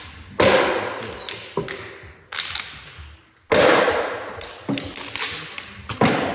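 Plastic water bottle thrown in bottle flips and hitting a wooden tabletop, a series of sharp knocks as it lands, tips and bounces. The two loudest hits come about half a second in and just under three and a half seconds in.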